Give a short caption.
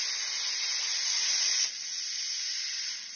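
CNC plasma cutter torch cutting steel plate.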